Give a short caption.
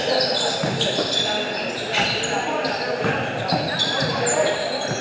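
Basketball game sounds in an echoing gym: a ball bouncing on the hardwood floor, sneakers squeaking and players' and spectators' voices calling out.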